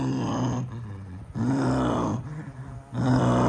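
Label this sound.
human voice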